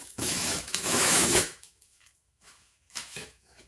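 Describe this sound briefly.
Scissors slitting the packing tape along the top seam of a cardboard shipping box.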